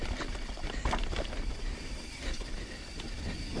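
Canyon Torque CF full-suspension mountain bike riding fast down dirt singletrack: a steady rumble of tyres over the ground with the chain and frame rattling and clicking over bumps.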